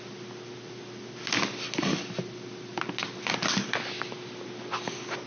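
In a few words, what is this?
veiner molds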